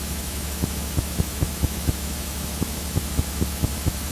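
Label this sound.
electrical hum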